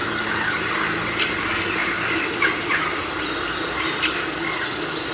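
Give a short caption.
Tropical rainforest ambience: a dense, steady din of wildlife.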